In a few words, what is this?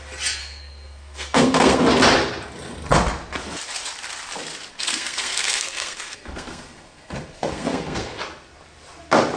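baking trays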